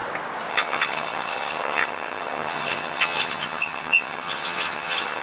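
Scattered metallic clicks and knocks of tools and car-jack hardware being handled, with a short ringing ding about four seconds in, over a steady background hiss.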